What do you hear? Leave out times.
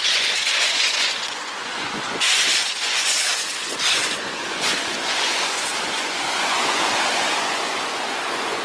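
A steady rushing noise.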